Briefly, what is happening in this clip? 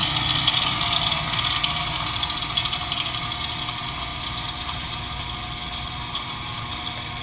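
Electric motor of a BFT Kustos gate operator driving its carriage along the threaded screw, a steady mechanical whir with a hum, during the control board's auto-set learning run.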